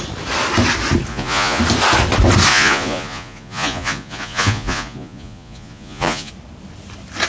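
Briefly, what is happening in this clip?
Handling noise from a plastic Kinder Joy egg capsule and its wrapper.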